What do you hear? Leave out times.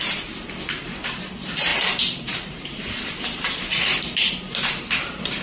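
Irregular rustles, scrapes and light knocks.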